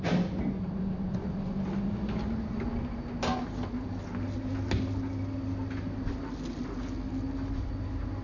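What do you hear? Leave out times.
Knocks and clatter of stainless-steel counter doors and fittings being handled behind a sandwich counter, over a steady machine hum whose tone slowly rises in pitch.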